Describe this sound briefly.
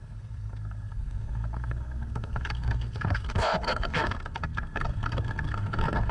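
Hyundai Galloper 4x4's engine pulling hard under load as it climbs a steep, rough dirt slope, its rumble growing louder.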